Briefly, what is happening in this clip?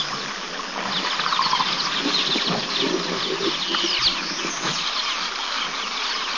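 Many birds chirping and calling at once, with insects, making a dense, steady chorus of short high notes.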